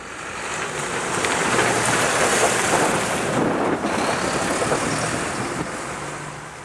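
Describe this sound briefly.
Fire and rescue truck driving past close by.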